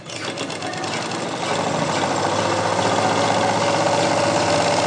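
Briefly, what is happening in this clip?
Black belt-driven domestic sewing machine running, stitching through folded fabric layers.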